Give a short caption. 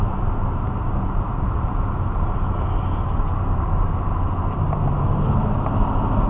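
Steady road and engine noise heard from inside a moving car in highway traffic.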